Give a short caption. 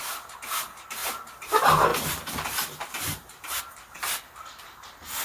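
Hand trigger spray bottle misting a blue-and-gold macaw in a dozen or so short, irregularly spaced spritzes.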